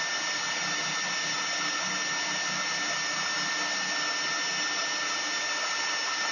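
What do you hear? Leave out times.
CNC wood router's spindle running with a steady high whine, its bit carving relief into a wooden column.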